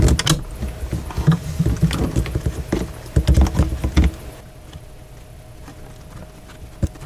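Hands handling a braided plastic water hose and its fittings among the plumbing, with a run of small clicks and knocks, quieter in the second half.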